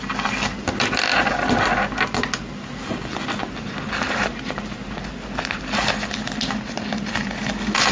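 A crinkly printed wrapper being handled and torn open by hand: irregular bursts of crinkling and tearing, the loudest about half a second in and another near the end, with a few small clicks in between.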